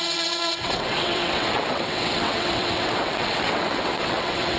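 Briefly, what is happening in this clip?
Electric motor of an FPVRaptor RC plane running with a steady pitched hum as it is hand-launched.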